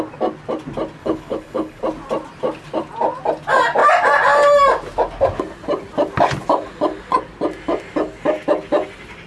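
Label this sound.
chicken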